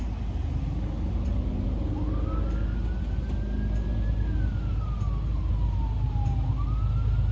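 An emergency vehicle's wail siren, rising quickly and falling slowly twice over a low rumble that slowly grows louder.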